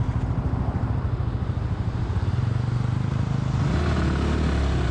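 Yamaha R15 V3's 155 cc single-cylinder four-stroke engine running at low speed in second gear with an uneven, pulsing note. About four seconds in, the throttle opens and the note steadies and grows as the bike accelerates away.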